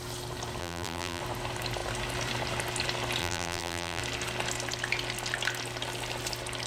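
Breaded chicken tenders going into deep-frying oil at 350°F in a Dutch oven: the oil sizzles with many small crackling pops. It starts suddenly and grows louder over the first few seconds.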